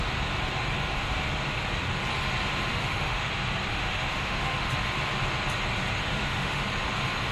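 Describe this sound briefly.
Steady rumble and rushing noise of the Hurtigruten ship Kong Harald under way, heard from its open bow deck, with wind buffeting the phone's microphone.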